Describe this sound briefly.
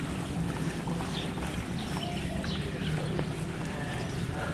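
Outdoor ambience: a steady low rumble with scattered short, high chirps of small birds.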